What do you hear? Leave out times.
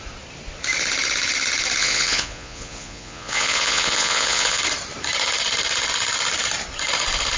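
Gel blaster firing on full auto in rapid bursts.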